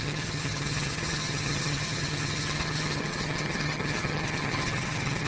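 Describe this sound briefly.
Motorcycle engine running steadily while riding, picked up by a camera mounted low by the front wheel, under a constant rush of wind and road noise. The engine note shifts slightly in pitch a couple of times.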